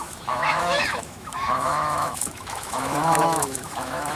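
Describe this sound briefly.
An animal calling over and over.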